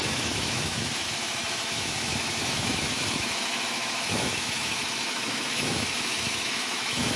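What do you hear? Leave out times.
Wall-sawing equipment running: a loud, steady machine drone with a hiss.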